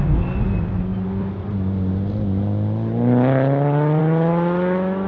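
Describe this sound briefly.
Mitsubishi Lancer Evolution VIII rally car's turbocharged four-cylinder engine pulling hard.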